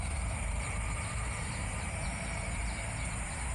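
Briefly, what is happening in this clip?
Steady high-pitched insect chorus, with a low, unsteady rumble underneath.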